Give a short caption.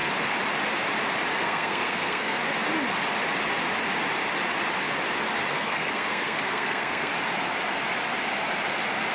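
Steady rain pouring down, a loud, even hiss that does not let up.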